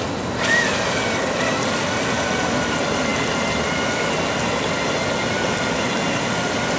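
Steady whine of a model paddlewheel towboat's small electric motor, taken from a 7.2-volt cordless drill, running at a distance over a continuous hiss of water and outdoor noise.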